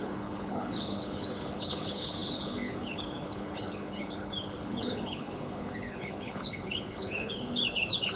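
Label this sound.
songbird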